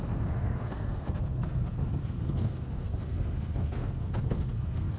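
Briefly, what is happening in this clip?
Strong wind buffeting the microphone over the rush of water past a windsurf board, with short slaps now and then.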